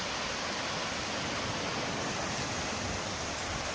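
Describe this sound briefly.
Small waterfall pouring down a rock face, a steady rushing hiss of falling water, with a few soft thumps.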